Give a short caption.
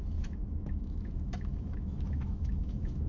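Car interior road noise while driving: a steady low rumble of engine and tyres.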